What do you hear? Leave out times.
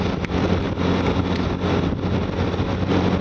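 Wind rushing over the microphone of a moving motorcycle, with the bike's engine running steadily underneath at cruising speed.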